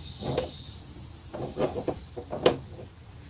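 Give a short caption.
Light handling noises of a plastic trim piece being wiped with a foam applicator: a scattering of short taps and rubs.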